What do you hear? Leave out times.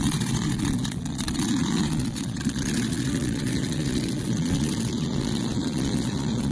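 Immersion blender running continuously in a tall plastic beaker, blending cottage cheese and eggs into a smooth batter; the motor note wavers up and down as the load on the blade changes.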